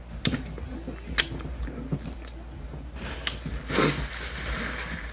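Close-up chewing of food with a few sharp mouth clicks, then a paper napkin rustling about three seconds in as the mouth is wiped.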